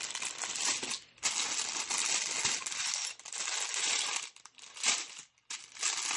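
Clear plastic bags of small robot-kit parts crinkling as they are picked up and handled, the loose pieces inside shifting, in several stretches with short breaks between.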